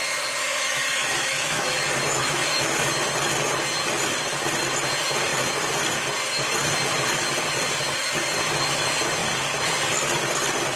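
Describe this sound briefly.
Electric hand mixer running steadily, its beaters whipping heavy cream in a bowl.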